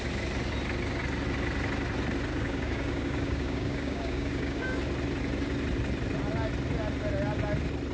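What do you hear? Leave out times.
A vehicle engine idling steadily under indistinct voices of people talking nearby.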